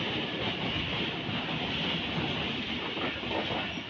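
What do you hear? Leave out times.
Passenger train coach running on the line, its wheels clattering over the rails in a steady stream of clicks over a loud rolling rush, heard from an open coach door.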